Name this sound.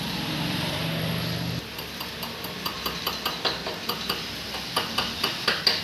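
metal tools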